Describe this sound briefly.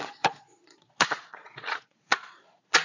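Dry firewood sticks being snapped and knocked together by hand, a string of sharp irregular cracks mixed with short bursts of rustling.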